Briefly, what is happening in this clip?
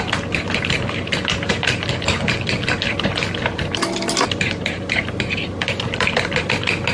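Metal fork beating raw eggs with chopped vegetables in a ceramic bowl, the tines clicking rapidly and unevenly against the bowl.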